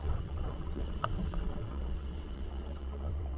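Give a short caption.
Steady low rumble of wind and water around a small boat sitting on a calm sea.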